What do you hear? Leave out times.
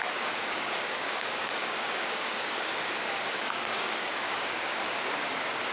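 Steady rush of running water, with a few faint, sharp clicks scattered through it.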